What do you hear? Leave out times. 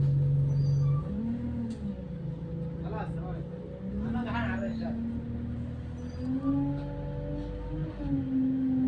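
Bus diesel engine idling with a steady low drone while the bus stands still.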